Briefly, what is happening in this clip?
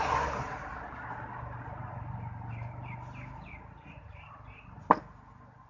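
Birds calling.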